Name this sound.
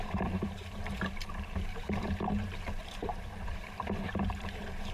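kayak paddle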